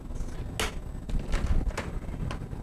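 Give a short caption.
Plastic display bezel of a Dell G5 5590 laptop being pried off by hand, its retaining clips snapping loose in several sharp clicks.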